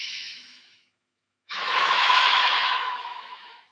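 A man breathing in deeply, close on a headset microphone: the in-breath fades out within the first second. After a short pause comes a longer, louder out-breath of about two seconds. This is the deep breath that closes a round of EFT tapping.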